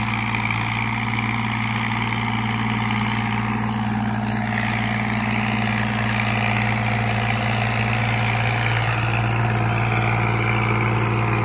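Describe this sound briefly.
Farm tractor's diesel engine running steadily while it pulls a rotavator through the soil, growing a little louder as it comes closer over the first two-thirds.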